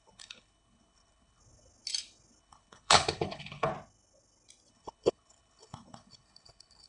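Sharp metal clicks and clinks from a box wrench on a spinning reel's rotor nut as it is loosened and taken off the main shaft, with a louder clatter of clicks about three seconds in.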